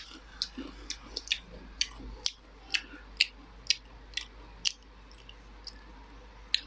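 A person chewing crunchy fried food close to the microphone: sharp crunches come about twice a second, then thin out over the last few seconds.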